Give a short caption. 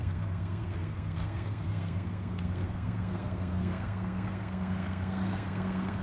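Motorboat engine running as a steady drone, with wind and water noise.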